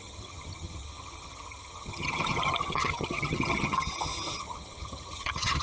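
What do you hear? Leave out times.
Scuba diver breathing through a regulator underwater.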